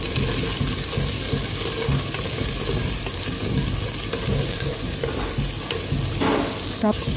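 Chopped onions and carrots sizzling in hot oil in a clay pot, stirred with a wooden spatula that scrapes against the pot, with a couple of louder scrapes near the end.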